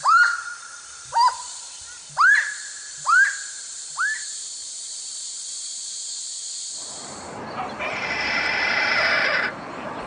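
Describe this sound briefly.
Grey-cowled wood-rail calling.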